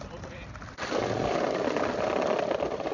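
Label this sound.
skateboard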